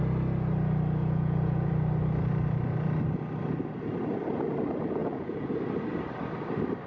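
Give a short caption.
Engine of the vehicle carrying the camera, running steadily as it rolls along a road.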